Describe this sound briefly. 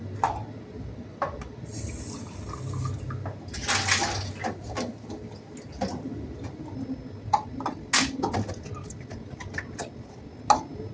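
Dishes being washed by hand in a stainless steel sink: plates, cups and a small pot knock and clink against a metal basin, with water splashing as they are scrubbed with a sponge. The knocks come at irregular intervals.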